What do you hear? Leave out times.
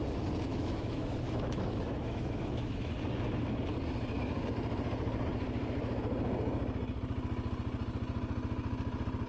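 Yamaha Raptor 700R ATV's single-cylinder four-stroke engine running as the quad rides a dirt trail.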